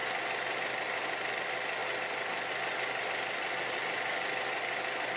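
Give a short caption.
Small diesel engine on a concrete mixer running steadily at an even speed.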